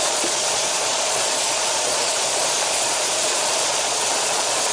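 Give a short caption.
Tractor running steadily with its ridging attachment, a loud, even drone with a hiss over it, heard through a plastic bag wrapped over the camera.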